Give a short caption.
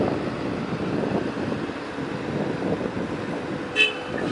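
CAT 320D hydraulic excavator's diesel engine running, with uneven surges as the boom swings the loaded bucket.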